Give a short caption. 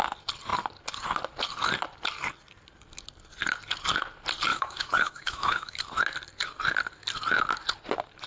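Someone biting and chewing broken clay shards: a dense run of sharp, brittle crunches.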